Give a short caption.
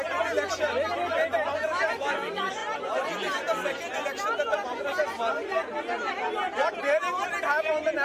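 Several voices talking at once, an overlapping chatter of speech, over a steady low hum.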